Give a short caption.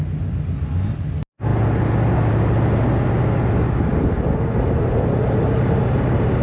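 Car engine running steadily at low speed, heard from the open cockpit of a convertible, a constant low drone.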